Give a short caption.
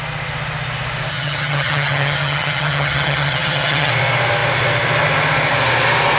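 DSB class Mz Nohab-built, GM-engined diesel-electric locomotive running at speed as it passes, its engine a steady low drone under the rumble of the train.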